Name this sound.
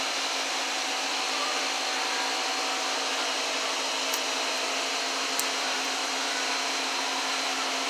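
motor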